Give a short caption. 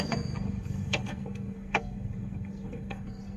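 Light metallic clicks and clinks as the connecting-rod big-end cap and its bolts are fitted by hand onto the crankshaft inside the open crankcase of a VST Shakti 130DI diesel engine.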